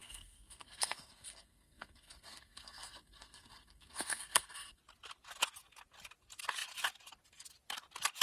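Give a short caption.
White paper crinkling and rustling as it is wrapped around a black fountain pen cap and rubbed over it, polishing the cap: irregular scratchy swishes and crackles.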